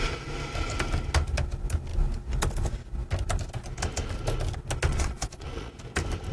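Typing on a laptop keyboard: a quick, uneven run of key clicks.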